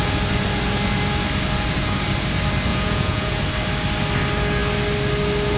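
Align T-REX 450 electric RC helicopter hovering: a steady whine from its motor and rotor, with several held tones over a rushing hiss.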